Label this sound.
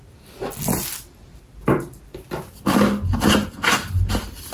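wind, handling noise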